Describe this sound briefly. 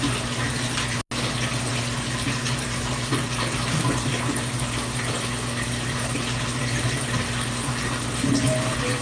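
Steady trickle and wash of circulating saltwater aquarium water, over a low, steady hum.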